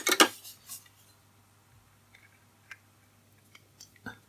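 A quick cluster of sharp metallic clicks from small hand tools working the wiring, then a few faint scattered ticks.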